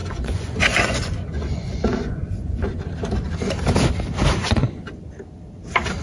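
Needle-nose pliers working at a lawn mower's fuel line and its clip: a few small metal clicks and scrapes, the sharpest about half a second in and a cluster around three and a half to four and a half seconds in.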